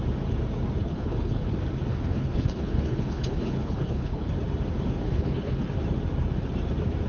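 Steady low drone of a semi-truck's diesel engine and road noise heard inside the cab while driving, with two faint ticks about two and a half and three and a half seconds in.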